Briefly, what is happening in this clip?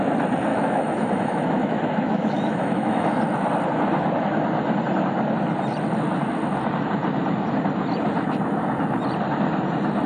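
GEU20 diesel-electric locomotive hauling a passenger train across a steel truss river bridge: a steady rumble of engine and wheels on the bridge spans.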